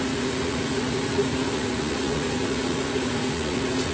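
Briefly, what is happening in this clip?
Steady mechanical hum holding one constant pitch, with a low hiss over it, unchanging throughout.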